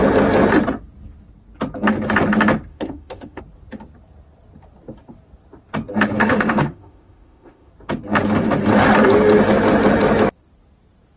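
Electric sewing machine stitching in four short runs with brief stops between them, the longest run near the end, then it stops and a single small click follows.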